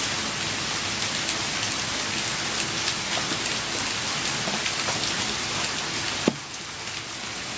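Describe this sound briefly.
Steady rain falling, a continuous hiss dotted with fine drop ticks.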